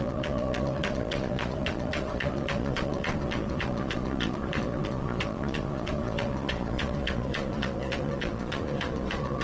lemmer, vuurtorenweg: marina - the city, the country & me: marina berth
wind blows through sailboat masts and riggings
the city, the country & me: june 21, 2011
Lemmer, The Netherlands, 21 June 2011, ~11:00